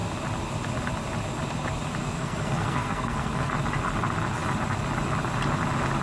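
Kimchi ramyeon and rice porridge boiling hard in a small aluminium pot on a gas burner: thick bubbling and popping over a steady low rush. A single sharp click comes near the end, and then the sound fades away.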